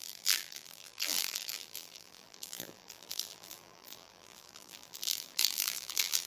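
Foil wrapper of a Topps Chrome baseball card pack crinkling and tearing as it is opened by hand, in irregular short bursts, the loudest near the end.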